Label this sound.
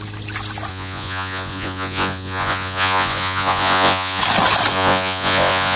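fish splashing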